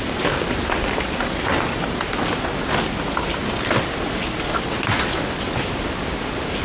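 Footsteps in snow and dry brush, with a few sharp snaps of twigs underfoot; the loudest snap comes about four and a half seconds in.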